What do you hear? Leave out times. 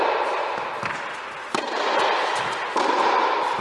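Tennis ball struck back and forth in a baseline rally.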